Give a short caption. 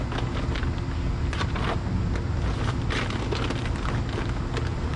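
Plastic trash bags rustling and crinkling as they are handled and shifted among cardboard boxes in a dumpster, with a few sharper knocks and thumps.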